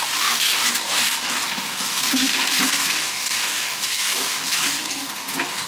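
Water sloshing and splashing in a small brown-glazed earthenware jar as it is rinsed and scrubbed inside by hand, water spilling out over the rim onto a concrete floor.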